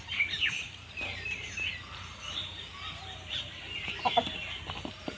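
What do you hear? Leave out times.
Birds chirping.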